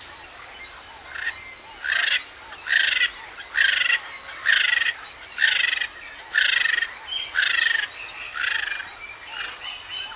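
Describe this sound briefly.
Birds calling.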